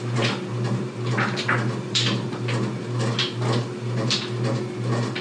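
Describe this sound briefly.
Someone rummaging through things on a dresser: scattered light clicks, knocks and rustles, over a steady low hum.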